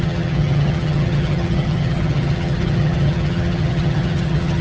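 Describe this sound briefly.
1994 Ford E350 bucket van's engine idling with a steady hum.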